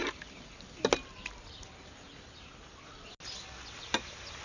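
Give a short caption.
Metal spatula knocking and scraping against a wok while stir-frying shrimp, squid and broccoli: a few short, sharp clanks at irregular intervals over steady background noise.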